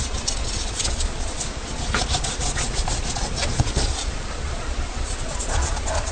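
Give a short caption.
Fillet knife cutting into a whole snook on a plastic cutting board.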